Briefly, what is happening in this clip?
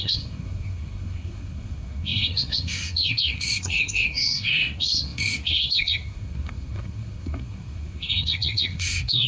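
Springtime songbird chorus.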